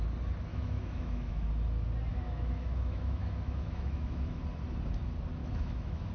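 Double-decker bus driving in city traffic, heard from the upper deck: a steady low engine and road rumble.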